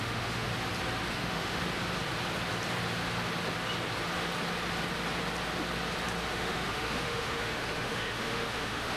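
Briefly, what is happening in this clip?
Small bulldozer's diesel engine running steadily while it pushes dirt and stone, its low note shifting a few times, under a steady hiss of rain.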